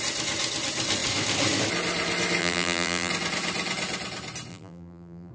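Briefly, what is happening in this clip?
A turning gouge cuts into a spinning wood-lathe blank of tree root and black resin, making a loud, rough scraping with a fast rattle of tool hits on the uneven surface.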